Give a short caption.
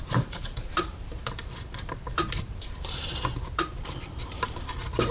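Irregular light clicks and taps of hands handling a capacitor, wires and a circuit board against a hard plastic fence-charger case while test-fitting the parts.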